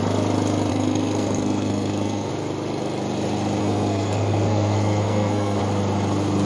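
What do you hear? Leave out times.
Honda walk-behind lawn mower engine running steadily while cutting grass.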